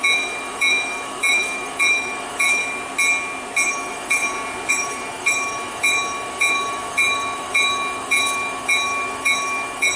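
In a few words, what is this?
crossing bell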